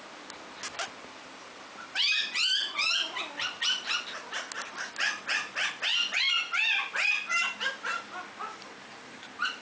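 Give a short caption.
Teacup Shih Tzu puppy giving rapid runs of short, high-pitched yips.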